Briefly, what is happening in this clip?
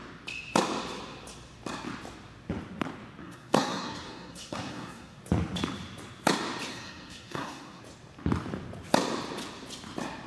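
Tennis ball being struck by a racket in a baseline rally.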